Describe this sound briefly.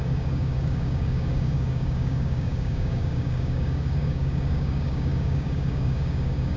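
Motor vehicle engine running with a steady low rumble.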